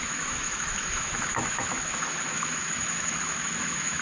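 Steady, high-pitched drone of insects over an even hiss, with two faint light clicks about one and a half seconds in.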